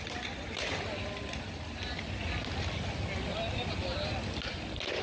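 Inline skate wheels rolling over stone paving with a steady low rumble, and a few sharp clicks and knocks, the loudest at the start and near the end.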